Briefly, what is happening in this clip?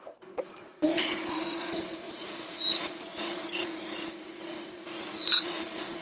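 Milling machine spindle running an end mill through purpleheart hardwood, with the table fed by hand: a steady hum under the cutter's hiss and irregular sharp bites as it chews out a pocket.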